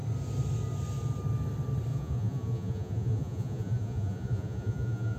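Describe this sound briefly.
Steady low rumble heard inside a moving passenger train carriage, with a faint whine that slides down in pitch now and then.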